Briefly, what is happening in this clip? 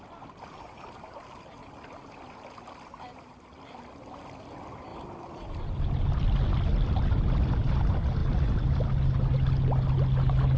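Water washing and rushing along the hull of a sailing yacht under way.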